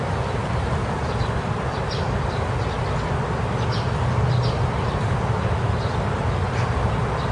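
Steady hiss of rain falling on a garden and its wet paving, over a low steady rumble, with small birds giving short high chirps every second or so.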